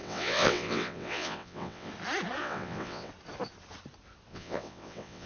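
Zipper on a padded guitar gig bag being pulled along its track: two long zips, then a few shorter tugs.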